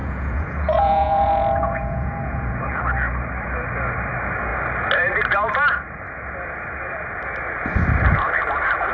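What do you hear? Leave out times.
Xiegu X6100 HF transceiver's speaker playing single-sideband voices and band noise through a narrow receive filter as the tuning knob is turned near 14.183 MHz, the voices warbling in and out of tune.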